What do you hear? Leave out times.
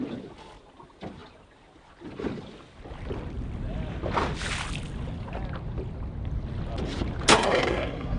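Wind rushing over the microphone and choppy water slapping around a small boat.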